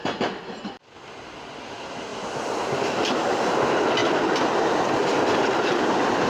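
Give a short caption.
New York City subway train on the far track.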